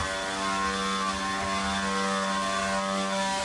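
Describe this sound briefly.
Vacuum cleaner running with a steady motor hum over a hiss of rushing air.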